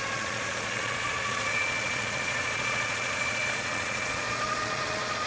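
Diesel 4x4 engine idling steadily, with a faint steady higher-pitched tone above the hum.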